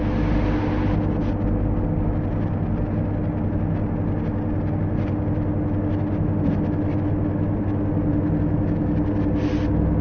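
A steady low machine hum with a few faint clicks now and then.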